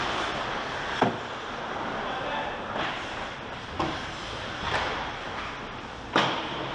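Ice hockey play close to the net: a steady scrape and hiss of skates on ice, broken by several sharp clacks of sticks and puck. The sharpest clacks come about a second in and near the end.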